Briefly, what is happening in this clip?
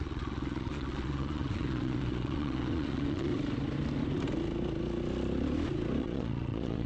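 Dirt bike engine running under throttle, its revs rising and falling continually as the rider opens and closes the throttle, with rattling from the bike over rough ground.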